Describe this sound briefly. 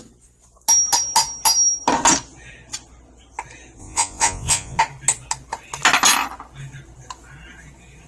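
Clicks, knocks and rattles of hard plastic and metal parts being handled on a workbench. A homemade sander's housing and a sanding pad are picked up, set down and fitted.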